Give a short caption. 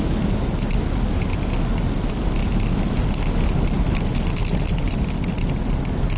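Wind rushing over an action camera's microphone on a bicycle descending at speed, with scattered sharp clicks and rattles from the bike and mount over the road surface.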